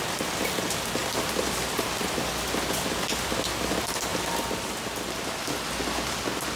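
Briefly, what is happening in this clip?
Steady rain falling on a wooden deck and leafy foliage, with sharp close drips now and then.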